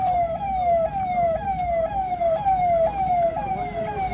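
Vehicle siren sounding in a rapid repeating pattern: each tone falls in pitch, then snaps back up, about two times a second. Low traffic rumble runs underneath.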